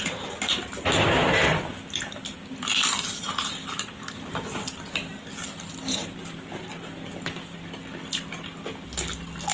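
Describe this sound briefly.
Close-miked mouth sounds of eating homemade noodles and spinach poori: chewing and biting with many small wet clicks.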